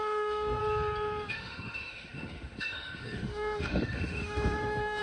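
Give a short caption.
The chime steam whistle of the 1873 Mason Bogie steam locomotive Torch Lake, a chord of several tones.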